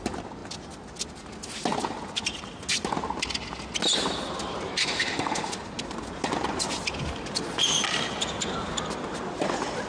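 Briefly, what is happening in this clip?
A long tennis rally on a hard court.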